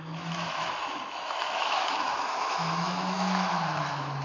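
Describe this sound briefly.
Toy remote-control car's small electric motor and plastic gears whirring as it drives over a tiled floor.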